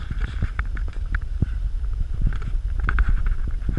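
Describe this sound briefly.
Rumbling wind and handling noise on a GoPro's microphone as the camera is moved, with irregular knocks and scuffs throughout.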